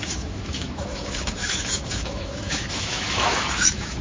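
Knife blades splitting and shaving bamboo into skewers: faint scraping strokes and light clicks of steel on bamboo.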